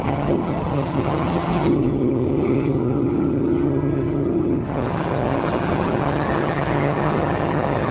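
Motorcycle engine pulling away, its pitch rising near the start and then holding steady for a few seconds. From about halfway a steady rushing noise of wind at riding speed takes over.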